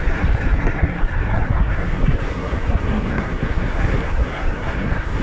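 Wind buffeting the microphone of a camera riding on a moving bicycle: a loud, rough, steady rush with its weight low down, rising and falling unevenly.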